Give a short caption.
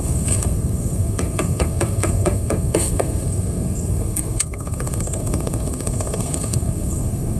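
Metal spoon stirring split pea soup in a steel canteen cup.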